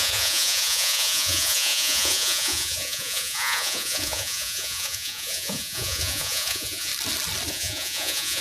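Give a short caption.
Water poured onto a plate of burning petrol.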